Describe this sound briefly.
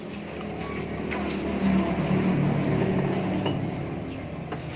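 Oxy-acetylene torch brazing a steel pipe with a filler rod.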